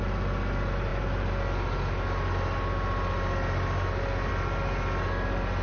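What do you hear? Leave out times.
New Holland TC33 compact tractor's diesel engine running at steady speed while the tractor drives across the field.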